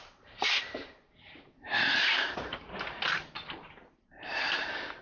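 A tired man breathing hard in a run of short puffs and gasps, the longest and loudest about two seconds in, as he moves about and sits down on a chair.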